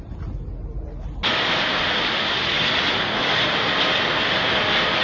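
Wind buffeting the microphone with a low rumble. About a second in, it cuts to a loud, steady roar of blizzard wind.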